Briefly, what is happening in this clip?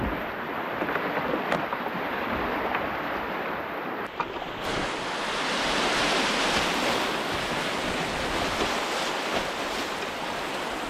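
Steady rush of whitewater through a river rapid, close to the water.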